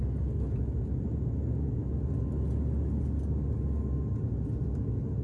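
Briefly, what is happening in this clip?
Airliner cabin noise during takeoff and initial climb: a loud, steady rumble of jet engines and airflow.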